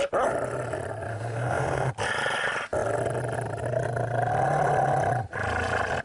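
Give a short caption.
Large dog growling in long, low rumbles broken by short pauses for breath.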